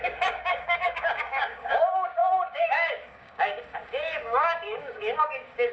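A spoken comedy recording playing on an Edison Amberola cylinder phonograph: two voices talking back and forth through the horn, thin and narrow-sounding with no bass. The words don't seem to be in English.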